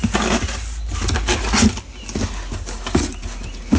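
Cardboard shipping boxes being handled and set down: rustling and sliding with a series of knocks, the loudest about two seconds in and near the end.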